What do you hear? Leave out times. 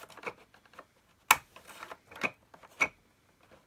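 Hand handling of a vacuum cleaner's plastic parts being fitted together: irregular clicks, taps and knocks, with a few sharper snaps among them.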